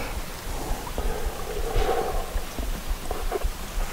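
Soft footsteps scuffing and crunching on a sandy dirt trail, faint and irregular.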